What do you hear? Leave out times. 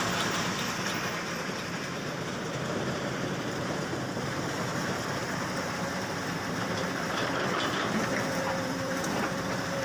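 Mobile crushing and screening plant for iron ore running: a steady, dense mechanical clatter from the vibrating screen.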